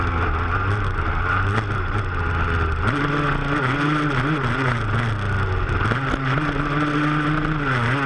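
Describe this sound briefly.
Dirt bike engine revving hard, its pitch climbing and dropping again and again as the bike is ridden across a bumpy stubble field, heard from a camera on the rear fender.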